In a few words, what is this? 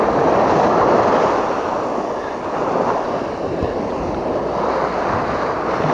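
surf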